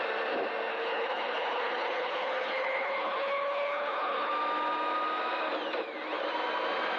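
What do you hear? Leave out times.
Rally car engine heard from inside the cabin, accelerating hard through the gears: after a quieter start.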